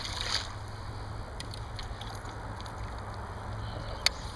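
A small splash as a released crappie drops back into the water, then a steady low hum with a few faint clicks and one sharp click about four seconds in.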